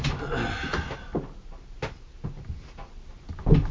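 Scattered knocks and clicks of someone moving about and handling things in a workshop, with a heavier thump near the end.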